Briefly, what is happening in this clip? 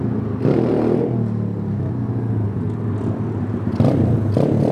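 SSR 125cc big-wheel pit bike's single-cylinder four-stroke engine running and revving, with repeated short bursts of throttle as the clutch is popped for clutch-up wheelies.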